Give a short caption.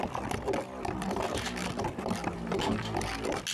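Metal Fight Beyblade tops spinning in a plastic stadium, a whirring scrape across its floor.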